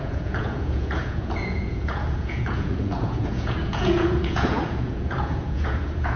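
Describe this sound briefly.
Table tennis rallies: the ball clicking off the paddles and the table in quick repeated strikes.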